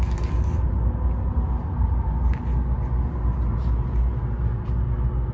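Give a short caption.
A steady low rumble of hotel-room background noise with a faint hum.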